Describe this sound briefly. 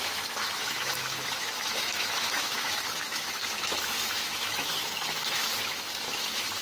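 Bone-in beef sizzling steadily in a pan of spiced masala, cooking down in its own released juices with no water added.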